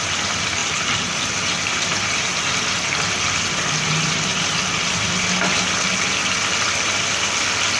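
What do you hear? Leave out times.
Beef liver curry simmering in a nonstick pan, the thin gravy bubbling steadily while a wooden spatula stirs through it, with a few light knocks of the spatula against the pan.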